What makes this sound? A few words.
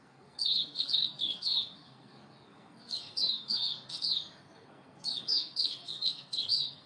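songbird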